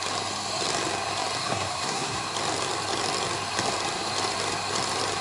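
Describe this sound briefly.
Electric hand mixer running steadily, its twin beaters whipping sugar into thick hung yogurt in a stainless steel bowl.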